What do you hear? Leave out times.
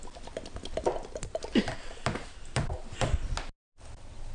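A metal spoon stirred and splashed in a plastic bowl of soapy water, with irregular sloshes and clicks.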